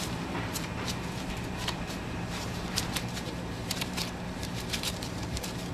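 Gloved hands patting and pressing soft mugwort rice-cake dough around a red bean filling, giving an irregular scatter of sharp little clicks and pats. A steady low hum runs underneath.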